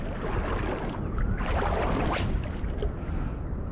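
Steady wind rumble on the microphone over gently lapping water, with one short, sharp sound a little past halfway.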